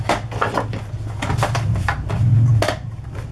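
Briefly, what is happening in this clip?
Sliding-blade paper trimmer being used on cardstock: clicks and clatter as the trimmer and card are handled and positioned, with a few short scraping strokes as the blade carriage is pushed along the rail.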